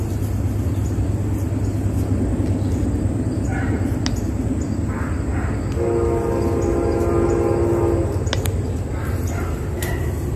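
Train horn sounding one steady chord for about two seconds, about five and a half seconds in, over a continuous low rumble.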